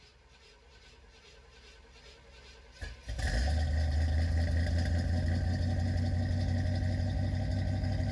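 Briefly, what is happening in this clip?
1978 Chevrolet Corvette's 350 small-block V8 with a Flowmaster exhaust, cold-started.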